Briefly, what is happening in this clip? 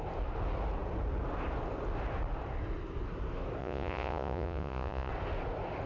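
Boeing 737-800 airliner's CFM56 turbofan engines running loud and steady as the jet rolls out on the runway after landing.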